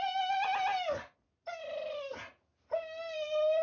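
A German Shorthaired Pointer whining in long, high, drawn-out cries, three in a row with short breaks between them: the dog is begging to be let out to go to the park.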